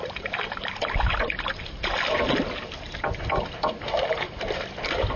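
Irregular light splashes and knocks of water and tackle around a small aluminum fishing boat while a hooked fish is reeled in.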